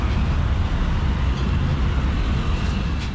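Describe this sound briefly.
Steady low rumble of road traffic, with a cleaver chopping on a thick wooden chopping block.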